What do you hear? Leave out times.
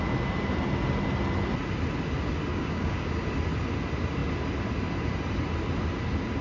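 Steady aircraft engine noise from on board, with a constant whine over a low hum.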